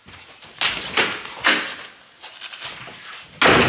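A few short knocks, then a wooden panel door slammed shut near the end: one loud bang with a brief ring after it.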